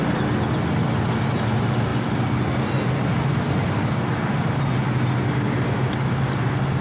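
Outdoor ambience: a steady low hum, with a faint rapid high-pitched ticking running over it.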